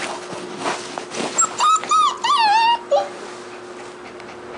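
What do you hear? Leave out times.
Beagle puppy giving short, high-pitched whining yelps that fall in pitch.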